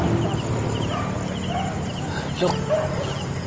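Crickets chirping, short high trills repeating in small groups at an even pace, with a low hum fading out in the first half-second.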